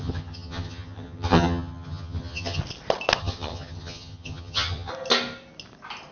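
A heavy thump about one and a half seconds in, then a run of clattering knocks and clinks of steel cookware (pans and a pressure cooker) being handled, with a few short metallic rings.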